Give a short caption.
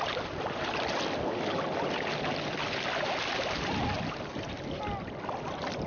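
Sea kayak paddle strokes splashing and water rushing along the hull, with wind on the microphone.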